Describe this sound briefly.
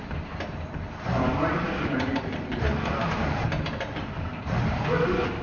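Indistinct voices talking over a steady background hum.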